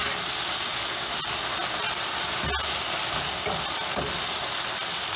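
Chicken breast and vegetables sizzling in a hot frying pan as they are stirred together: a steady hiss with a few sharp knocks of the utensil on the pan, the loudest just after the start and another about four seconds in.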